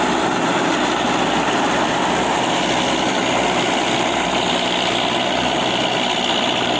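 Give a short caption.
Diesel farm tractors running steadily under load while pulling rotary tillers through wet paddy mud.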